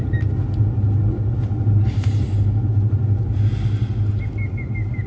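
A steady low hum, with a fast run of short high chirps near the start and again near the end, and two brief rustling hisses in the middle.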